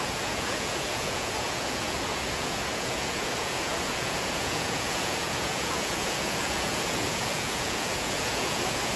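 Steady rush of whitewater from a fast-flowing mountain creek tumbling through a narrow rock canyon.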